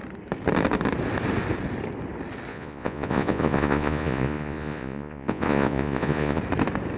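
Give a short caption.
Aerial fireworks display: a rapid, near-continuous run of shell bursts, bangs and crackling.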